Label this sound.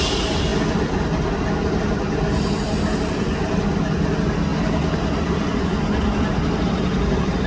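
diesel locomotive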